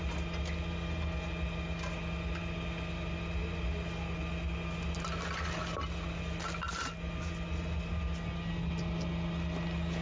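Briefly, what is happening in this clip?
A vehicle engine idling steadily.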